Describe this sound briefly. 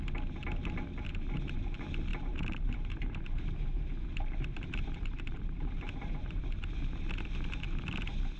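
Steady wind buffeting on the microphone of a camera mounted outside a Suzuki Grand Vitara driving a gravel track. Under it is the low rumble of the vehicle and the rattle of its tyres on the stones.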